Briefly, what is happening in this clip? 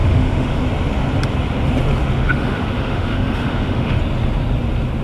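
Steady rumble of a car driving, with tyre and engine noise picked up by a dashcam microphone in the cabin.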